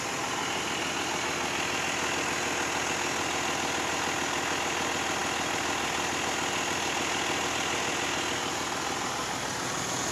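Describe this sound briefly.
Detroit Series 60 12.7L inline-six diesel engine running steadily at idle on a test stand.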